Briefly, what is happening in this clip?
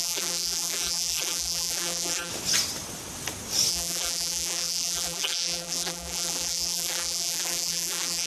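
The hobby servos of a 3D-printed hexapod robot whirring with a high whine as it walks, with rapid clicking from its plastic feet tapping on concrete.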